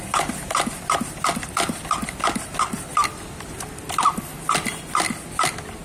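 Hand pump of a Dura-X pressure sprayer being pumped to pressurise the tank, its plunger giving a short squeaky click on each stroke, about three a second. There are nine strokes, a short pause, then four more.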